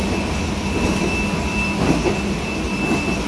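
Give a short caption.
Seoul Line 4 subway car running, heard from inside: a steady rumble of wheels on rail with occasional knocks, under the whine of its Mitsubishi GTO VVVF inverter and traction motors, which climbs slowly in pitch as the train gathers speed.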